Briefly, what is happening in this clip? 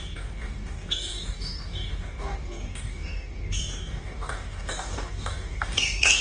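Table tennis ball clicking off paddles and the table: a few bounces before the serve.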